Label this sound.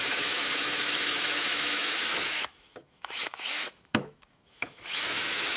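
cordless drill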